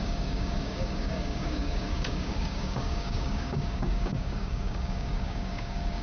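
Steady low roar of an airliner cabin, with a faint constant whine over it. A few light clicks and knocks come in the middle.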